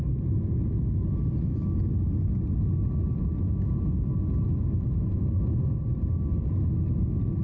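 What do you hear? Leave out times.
Steady cabin noise inside a Boeing 777-300ER on its descent toward landing: an even, loud rush of airflow and engine noise with two faint steady whines running through it.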